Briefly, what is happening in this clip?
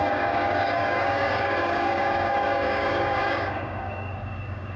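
Approaching diesel locomotive sounding its multi-chime air horn in two long blasts.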